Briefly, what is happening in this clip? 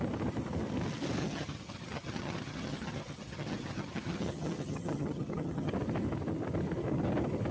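Passenger train running at speed, a steady loud rush of wheel-on-rail rumble mixed with wind noise on the microphone.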